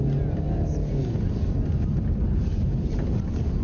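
Audi car's engine and tyres rumbling in the cabin as it is driven over a gravel off-road course, with wind buffeting the microphone.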